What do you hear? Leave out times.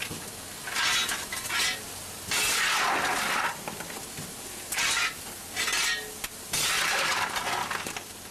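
Fireman working the coal fire in a steam locomotive's firebox: a steel fire iron scraping and rattling through the burning coal at the open firedoor.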